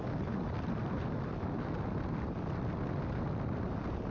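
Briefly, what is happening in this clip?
Sport motorcycle cruising steadily at highway speed. Heavy wind noise on the rider-mounted microphone covers the engine's steady running.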